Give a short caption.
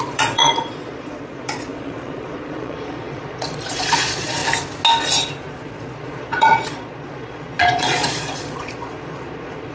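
Water poured from a steel bowl into a steel pot of dal in a few pours.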